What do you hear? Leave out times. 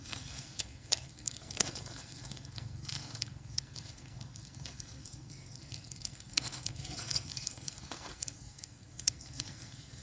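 Dry leaf litter crackling and rustling, with scattered small clicks and scrapes, as wild mushrooms are picked from the ground and their stems trimmed with a small knife.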